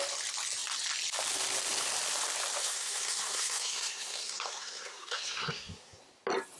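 Burger patty and bacon sizzling on a flat-top griddle while a metal spoon ladles thick sauce over the patty, with a few light clinks of the spoon. The sizzle cuts out briefly near the end, followed by one sharp clink.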